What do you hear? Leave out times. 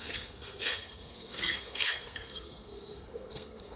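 Honeybees' wings buzzing faintly, a low wavering hum.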